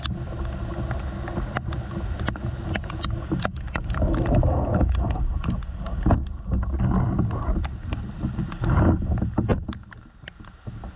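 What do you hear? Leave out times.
Rain falling on corrugated metal roofing and leaves, a steady patter with a low rumble under it and many sharp drop strikes close to the microphone.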